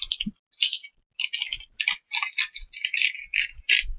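Light, irregular clicking and scratching from small parts and hand tools being handled, in short clusters throughout.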